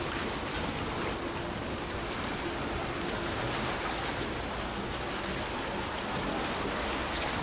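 Sea waves and wind, a steady rushing noise.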